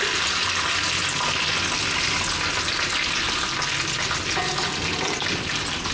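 Hot oil sizzling and crackling in a kadai after shallow-frying fish, slowly dying down.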